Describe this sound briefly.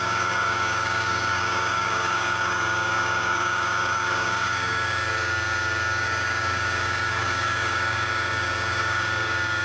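Paramotor engine and propeller running steadily in flight, loud and close.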